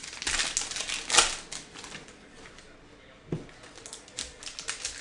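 Foil wrappers of trading-card packs crinkling, with cards being handled: a string of sharp crackles, loudest about a second in, and a short knock about three seconds in.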